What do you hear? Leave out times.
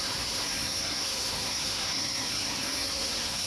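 Steady drone of running factory machinery.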